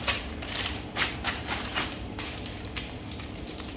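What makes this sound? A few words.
plastic bag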